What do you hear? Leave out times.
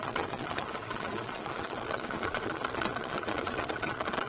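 Electric motor and gearbox of a scale RC truck whirring steadily as it drives over gravel, heard from a camera mounted on the truck.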